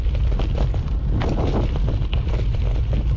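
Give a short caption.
Wind buffeting the microphone with a steady heavy rumble, over dense irregular clatter and crunching as a mountain bike descends a rough trail path.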